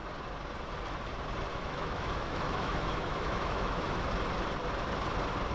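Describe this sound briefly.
A pair of Class 121 'Bubble Car' diesel multiple units pulling away, their underfloor diesel engines running under power.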